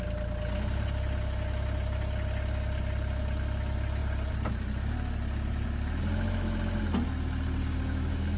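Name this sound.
excavator engine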